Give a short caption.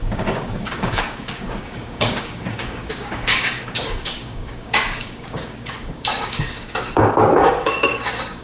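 Ceramic dishes and metal utensils clinking and knocking irregularly as a table is set and food is served with metal tongs. A few of the clinks ring briefly.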